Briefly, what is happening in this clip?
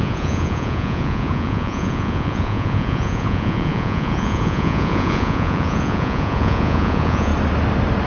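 Steady city traffic rumble.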